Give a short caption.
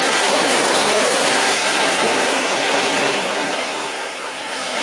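Surf breaking on a beach.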